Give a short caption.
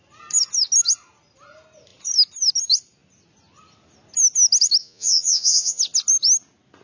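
White-eye (pleci) singing.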